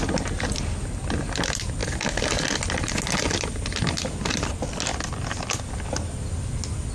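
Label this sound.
plastic packet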